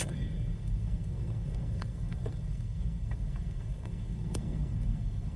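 Steady low rumble inside a car cabin, with a couple of faint clicks.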